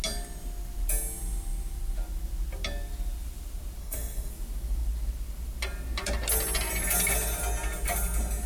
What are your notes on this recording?
When I arrived in my B&B for the Tuned City workshops, I noticed the amazing sounds of the wardrobe and the mismatched hangers inside it. I immediately documented the sounds of these coathangers inside this nice creaky old wardrobe, knowing that as soon as I put my clothes inside it, the soundwaves will not be as resonant. Recorded with SP-TFB-2-80018 Sound Professionals Low Noise In-Ear Binaural Microphones, hung over the bar inside the wardrobe where the coathangers hang, so as close to the sound source as possible.